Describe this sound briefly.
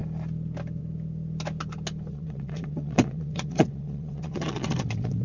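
2003 Honda Accord coupe's 3.0-litre V6 idling through an OBX catback exhaust with the resonator and muffler deleted, heard from inside the cabin as a steady low drone.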